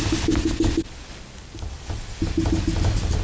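Whiteboard marker squeaking against the board in quick short strokes while drawing a dashed line. Two runs of strokes with a short pause between them.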